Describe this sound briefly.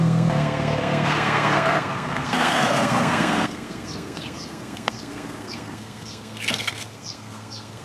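Road traffic passing close by.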